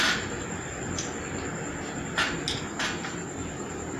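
A few brief, soft rustling handling noises as dry-fruit garnish is added to a bowl of kheer: one just after the start and a small cluster about two and a half to three seconds in.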